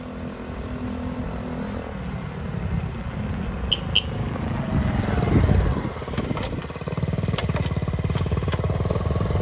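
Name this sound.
motorcycle engine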